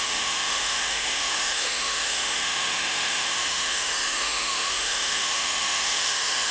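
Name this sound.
orbital sander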